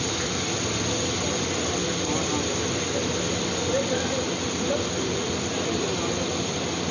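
Steady roar of a gas burner heating a large flat iron tawa, with chopped onions frying on it.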